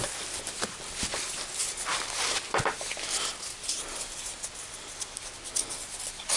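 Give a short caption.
Leather boat shoes scuffing and rubbing, with scattered short clicks and brief scrapes.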